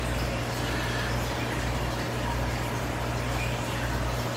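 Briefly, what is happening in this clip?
Aquarium filter running steadily: a constant low hum with faint trickling, dripping water.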